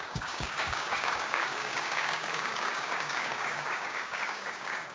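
Audience applauding, starting suddenly and thinning out near the end.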